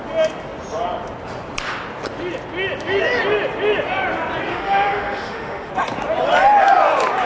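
Scattered shouting voices from a baseball crowd, with one sharp crack of a bat hitting the ball about one and a half seconds in. The crowd noise grows louder near the end.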